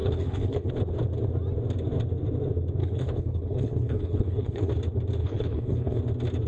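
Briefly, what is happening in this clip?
Mitsubishi Lancer Evolution IV rally car's turbocharged four-cylinder engine running hard, heard inside the cabin, with gravel clicking and rattling against the underbody.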